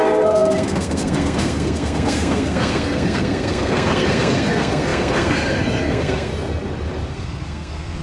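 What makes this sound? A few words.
train horn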